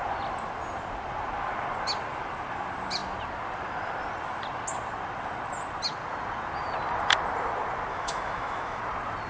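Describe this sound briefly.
Songbirds giving short, scattered high chirps and little slurred calls over a steady background hum.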